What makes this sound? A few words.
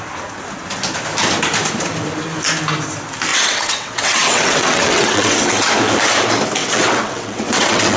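pigeon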